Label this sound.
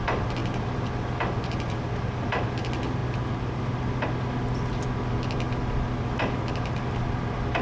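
tie-down chains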